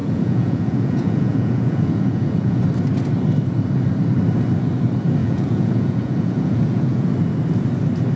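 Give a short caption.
Cabin noise of a Boeing 737-800 on its takeoff roll, heard from a window seat: a steady low rumble of the CFM56 engines and the wheels on the runway.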